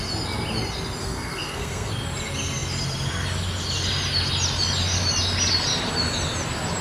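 Small birds chirping, many short high calls overlapping and growing busier about halfway through, over a steady low background noise.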